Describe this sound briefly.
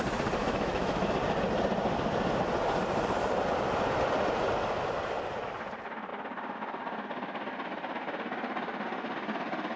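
Steam locomotives working hard on a steep climb. First one passes with loud, heavy exhaust.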